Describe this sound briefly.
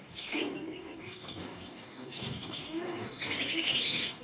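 Canaries singing.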